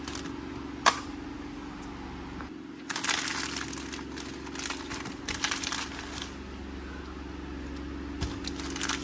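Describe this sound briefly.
Crinkling and rustling of thin foil and tissue-paper wrappers being peeled open by hand, with a few sharper clicks and taps.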